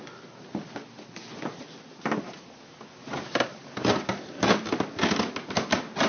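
Irregular footsteps and rustling handling noise from a hand-held camera being carried, sparse at first and much busier and louder from about halfway until near the end.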